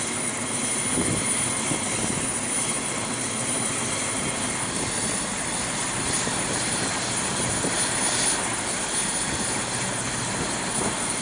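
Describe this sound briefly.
MQ-8B Fire Scout unmanned helicopter running on a ship's flight deck: steady turbine and rotor noise with a thin high whine.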